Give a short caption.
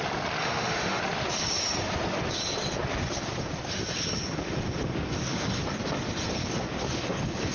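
Passenger coaches running at speed behind a Class 37 diesel locomotive, heard from an open carriage window: wheels clattering over the rail joints and flanges squealing on the curves, with the locomotive's English Electric 12CSVT engine working underneath.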